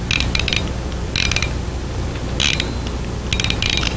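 Combination lock dial being turned by hand, clicking in four short quick runs of ticks.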